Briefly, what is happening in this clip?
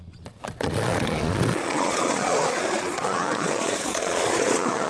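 Skateboard urethane wheels rolling on concrete in a skatepark and bowls, with repeated sharp clacks of the board and trucks striking the surface.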